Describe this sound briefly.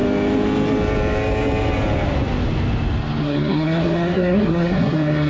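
Yamaha Phazer snowmobile's two-stroke twin engine running under way, its note rising and falling repeatedly with the throttle.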